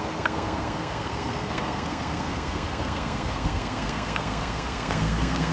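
Steady outdoor road-traffic noise, a low rumble of vehicles, swelling briefly near the end.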